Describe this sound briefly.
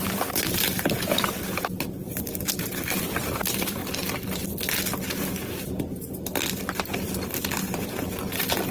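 Fresh blocks of white gym chalk being broken and squeezed by hand, giving many crisp, irregular crunches and crumbles as the blocks break into powder.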